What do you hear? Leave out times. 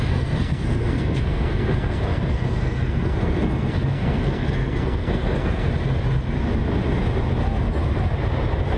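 A mixed freight train's cars (refrigerated boxcars, autoracks and boxcars) rolling past close by: a steady, loud rumble of steel wheels on the rails, going on without a break.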